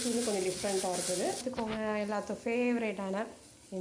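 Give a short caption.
Chopped carrots and green beans sizzling as they are stirred with a metal slotted spatula in a stainless steel saucepan.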